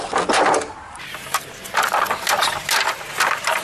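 Loose wooden pallet boards knocking and clattering against one another as they are lifted and set down: a few sharp knocks in the first second, then a quick run of them from about two seconds in.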